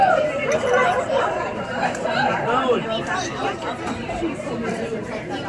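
Background chatter of many diners' voices in a restaurant dining room, overlapping and steady.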